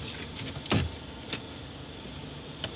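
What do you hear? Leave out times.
Hard plastic dash trim of a Dodge Dart clicking and knocking as the bezel around the new head unit is pressed into place by hand. Irregular sharp clicks.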